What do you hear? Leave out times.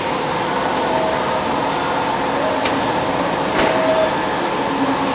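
CNC drilling center running: a steady mechanical whir with a steady tone, broken by a few sharp clicks.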